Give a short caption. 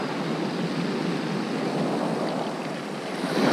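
Small waves breaking on a shingle beach.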